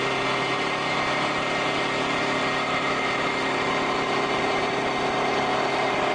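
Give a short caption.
CNC wood-turning lathe cutting a spinning wooden blank: a steady machine whir with a constant high whine, running without a break.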